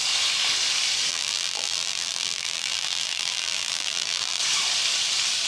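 Hot oil sizzling steadily around cherry tomatoes and cumin seeds in a wok, with an occasional faint pop.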